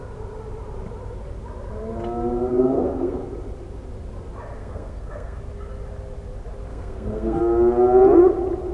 Harar, Harargué, Éthiopie - Djib
Djib means Hyena in amharic.
This recording is devided in four parts.
The three first ones are taken from the window of the hotel tewodros, facing the empty lot/waste land (middle of the night, people and spring/sewer). at night hyenas are wandering in the city and shout, sometimes, lough, rarely. it was not possible to catch all of it in one recording. but those 4 are from the same night and certainly same group of hyenas. The last one was taken in the really late night (rooster, locusts) from outside the hotel. they don't laugh so often...